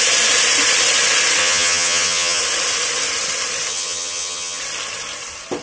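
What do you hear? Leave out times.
Blended spice paste of shallots, garlic, tomato and grilled turmeric dropping into hot oil in a stainless steel pot.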